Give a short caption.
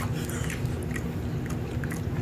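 Chewing a homemade strawberry gelatin gummy: small wet mouth clicks and smacks, over a steady low hum.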